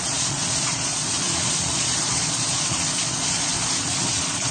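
Gloved hands squishing raw chicken pieces in marinade in a plastic bowl: faint wet squelches and small clicks with the crinkle of disposable plastic gloves, over a steady low hum.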